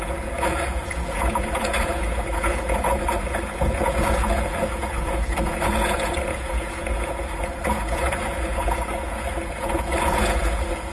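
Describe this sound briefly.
Nacra F18 sailing catamaran under way at speed: a steady rush of water along the hulls and spray at the bows, with low wind rumble on the microphone.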